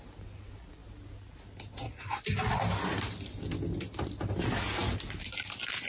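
TV box packaging being handled: cardboard flaps and polystyrene shifting, with one knock about two and a half seconds in, then rustling and crinkling of plastic wrap that goes on to the end.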